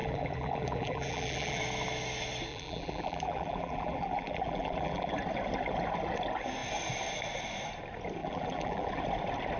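Scuba diver breathing through a regulator underwater: two breaths, each a rush lasting about a second and a half, about five seconds apart, over a steady underwater hiss.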